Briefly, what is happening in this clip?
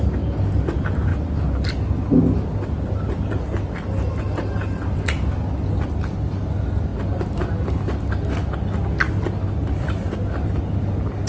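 A person chewing food eaten by hand, with soft mouth sounds and a few short sharp clicks scattered through, over a steady low hum.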